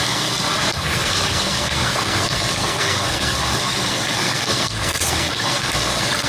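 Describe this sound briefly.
A pot of Jamaican curry chicken simmering on the stove: a steady bubbling hiss, with a few faint clicks.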